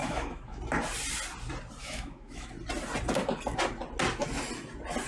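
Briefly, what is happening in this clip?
Hands handling a large cardboard box: fingers rubbing and scraping along the cardboard, with scattered taps and knocks and a couple of longer sliding scrapes, as the lid is pried at without opening.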